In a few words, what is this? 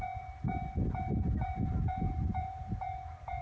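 crossing alarm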